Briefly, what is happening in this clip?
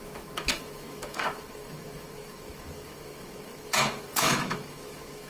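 A glass-paned wooden French door: a few light latch clicks as it is opened.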